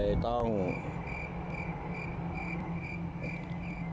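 A high-pitched chirp repeated evenly, about two to three times a second, over a faint steady low hum.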